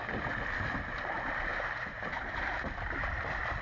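Paddles splashing and water sloshing around small round plastic Corcl boats as several people paddle them, in scattered irregular strokes over a steady hiss.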